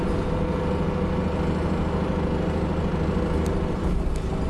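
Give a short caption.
City bus heard from inside the passenger compartment while under way: the engine and drivetrain keep up a steady drone with a few faint whining tones that drift slightly in pitch.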